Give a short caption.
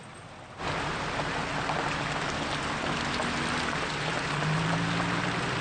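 Wet snow falling on stopped cars and the road.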